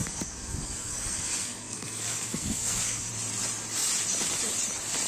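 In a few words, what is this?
bag rustling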